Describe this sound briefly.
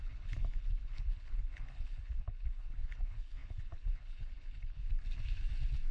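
Mountain bike ridden fast over a leaf-covered forest trail, heard from a camera riding with it: a steady rumble with wind on the microphone, tyres crackling through dry leaves, and frequent rattles and knocks from the bike over bumps.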